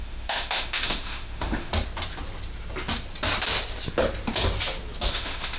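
Irregular sharp clicks and taps of a young American Staffordshire Terrier's claws on a laminate floor as the dog moves quickly about, starting about half a second in.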